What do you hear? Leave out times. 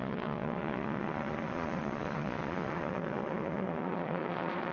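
Loud, steady jet noise from an F-22 Raptor's twin Pratt & Whitney F119 turbofan engines as the fighter maneuvers in flight.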